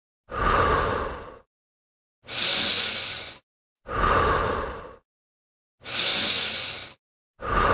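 A person breathing deeply in a slow, even rhythm. Breaths in and out take turns, five in all, each about a second long with short silences between: the paced breathing that goes with an abdominal curl exercise.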